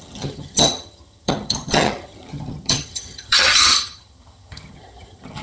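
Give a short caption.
Adjustable spanner clinking and knocking on the cartridge nut of a kitchen mixer tap over a stainless steel sink.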